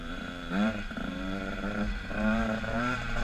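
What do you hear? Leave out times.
Motocross dirt bike engine revving as it is ridden round a dirt track.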